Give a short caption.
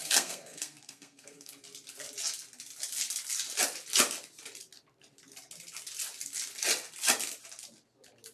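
Foil wrappers of Bowman baseball card packs crinkling and tearing open as they are ripped, with the cards inside being handled.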